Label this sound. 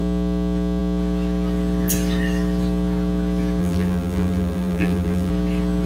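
mains hum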